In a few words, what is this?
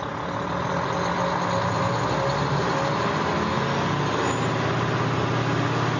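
diesel railcar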